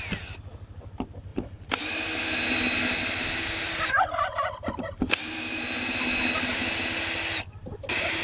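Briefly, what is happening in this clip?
Cordless drill-driver running in four short bursts, backing out the hinge screws of a wooden chicken-coop door that was mounted backwards. The first run winds down in pitch as it stops.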